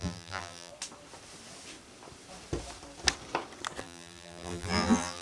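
Scattered light clicks and knocks, with a brief rustle about four and a half seconds in, from curtain-rod hardware being handled and fitted at the window frame.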